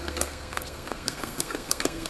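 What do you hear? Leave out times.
Gear oil being filled into a scooter gearbox through its filler hole.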